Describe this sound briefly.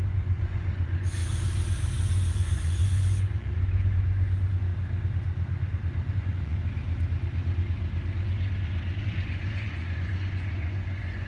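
Amtrak Empire Service passenger train running past the platform.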